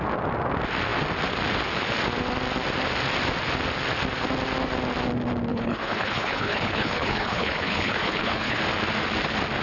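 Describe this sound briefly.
Steady heavy wind rush over a camera mounted on a ParkZone Radian RC glider in flight. A faint hum rises and falls in pitch a few times.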